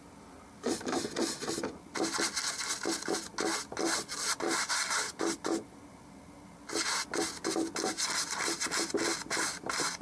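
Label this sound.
paintbrush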